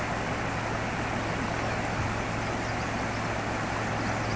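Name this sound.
creek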